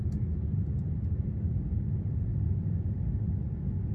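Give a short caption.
Steady low rumble of a Boeing 787-8's engines and airflow, heard inside the passenger cabin in flight just after takeoff.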